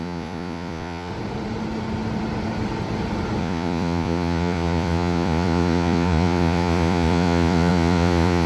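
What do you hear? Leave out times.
WAP-7 electric locomotive's horn.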